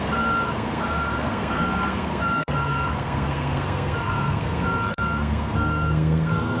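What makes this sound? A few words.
reversing alarm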